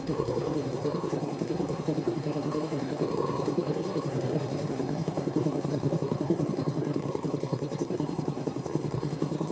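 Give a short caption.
Old cast-iron air compressor pump, belt-driven by an electric motor, running steadily with a fast, even beat as it pumps air into the tank on its first test run.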